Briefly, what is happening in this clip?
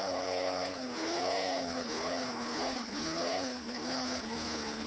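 Dirt bike engine revving up and down without a break as it is ridden under load up a steep dirt trail.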